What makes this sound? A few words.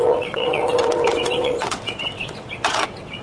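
bird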